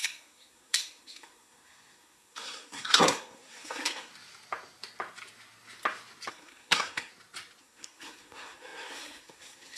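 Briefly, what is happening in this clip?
Parts of an old corded electric drill being handled during disassembly: irregular clicks, knocks and light clatter of the plastic housing and the metal gear and chuck assembly.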